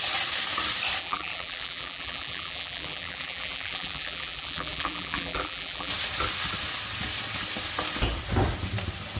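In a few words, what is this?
frying food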